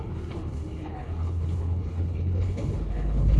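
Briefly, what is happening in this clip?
Inside a double-decker bus.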